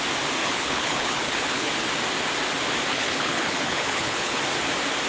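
Heavy rain pouring down steadily in a thunderstorm, a dense, even hiss.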